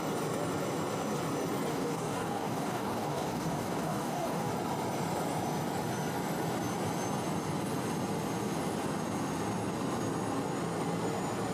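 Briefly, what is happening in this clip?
Atlas Angel's single turboprop engine and propeller running while taxiing, heard from inside the cockpit: a steady drone with a high turbine whine.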